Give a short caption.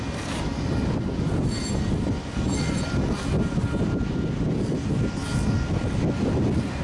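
Freight train's autorack cars rolling past, steel wheels running steadily on the rails.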